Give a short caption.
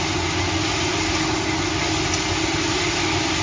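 Vegetables sizzling while being stir-fried in a frying pan over a gas burner, over a steady hum.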